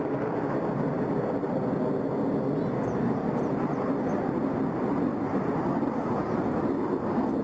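Jet noise from four F/A-18 Hornets flying in diamond formation: a steady, loud rumble.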